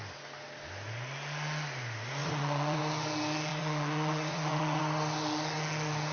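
Electric random orbital (eccentric) sander running while sanding an oak board with 180-grit paper. Its hum falls sharply in pitch and climbs back twice in the first couple of seconds, then holds steady.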